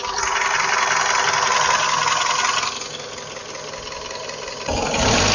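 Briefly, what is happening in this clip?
Toyota 3S-FE inline-four engine, 21 years old and warmed up, running with a knock that the owner says shows itself and means the engine needs repair.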